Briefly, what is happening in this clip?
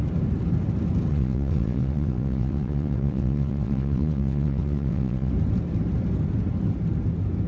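Steady low rumble inside a jet airliner's cabin: the underwing turbofan engine and airframe noise as the plane taxis along the runway after landing.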